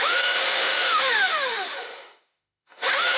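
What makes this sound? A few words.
chainsaw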